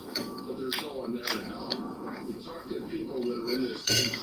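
Close-miked chewing of a mouthful of rice soaked in milk: wet mouth clicks and smacks about every half second. A loud clack near the end, typical of a metal spoon knocking the ceramic bowl.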